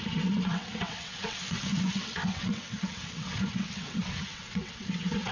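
A long metal stirrer scraping around inside a large metal cooking pot, about two strokes a second, over the steady sizzle of food frying in the pot. The sound cuts out briefly near the end.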